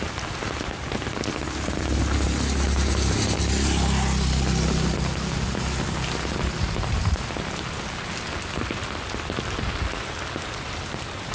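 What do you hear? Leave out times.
Steady rain falling.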